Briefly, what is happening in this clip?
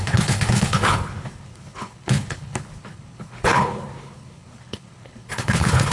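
Speed bag being punched in fast, rhythmic runs of rapid rattling strikes against the rebound board.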